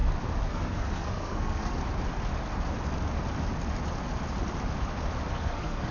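Water pouring from a wall fountain's spouts down tiled pillars into a shallow pool, a steady even splashing.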